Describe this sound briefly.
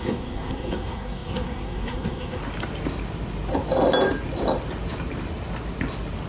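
Close-up eating sounds from a person eating rice and stew by hand: chewing, with scattered sharp clicks and taps.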